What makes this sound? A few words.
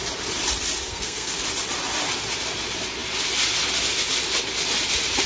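aluminium foil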